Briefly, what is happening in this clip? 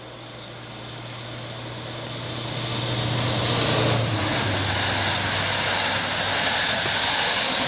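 A Regional-Express hauled by a class 245 diesel-electric locomotive passing close by.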